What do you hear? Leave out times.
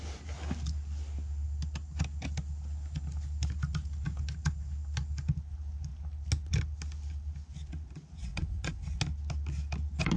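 Scattered small metallic clicks and taps as a screwdriver turns the terminal screws and wires are pressed into a 30 amp RV outlet.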